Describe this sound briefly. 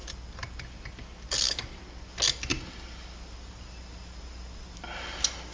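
Metal hand tools clicking and scraping on a NEMA 34 stepper motor's mount as its bolts are tightened by hand.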